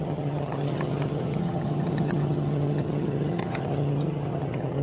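Futura Millennium touchless car wash machinery running with a steady mechanical hum, heard from inside the car, with a few faint scattered ticks.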